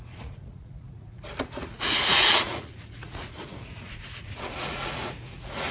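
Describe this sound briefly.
Rolled bolts of kimono fabric rustling and rubbing against each other and the cardboard box as they are handled, with three louder swishes.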